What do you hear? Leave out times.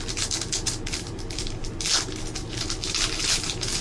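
Foil trading-card pack wrapper crinkling and tearing as it is pulled open.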